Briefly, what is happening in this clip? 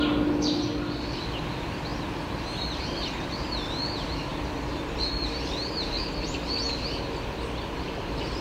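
Small birds chirping and calling in many short, high notes over a faint outdoor background.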